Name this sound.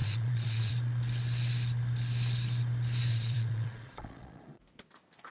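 metal lathe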